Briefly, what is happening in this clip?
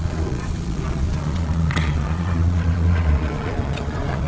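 Steaks sizzling on the hot grate of a charcoal kettle grill, a steady hiss starting as the meat goes down.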